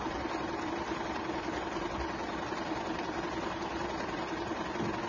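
Jaguar compact electric sewing machine running steadily at speed as it sews a triple stitch, a constant motor hum with the rapid needle mechanism.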